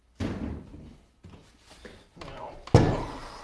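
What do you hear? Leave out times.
Heavy cast-iron lathe apron being handled and tipped over on a wooden workbench.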